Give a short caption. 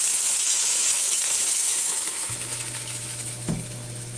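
Chicken wings sizzling in the hot basket of a Ninja Foodi Grill, the hiss fading as the lid is shut.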